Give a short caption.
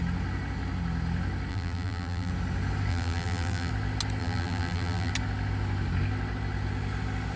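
Heavy vehicle engine running.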